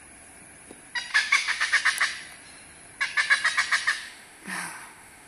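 Hornbill calling: two runs of about ten quick, pulsed notes, a second apart, then one shorter, lower call near the end.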